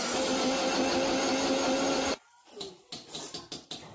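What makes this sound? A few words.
mixer grinder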